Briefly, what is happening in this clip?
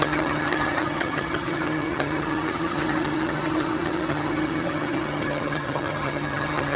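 Garden shredder running steadily.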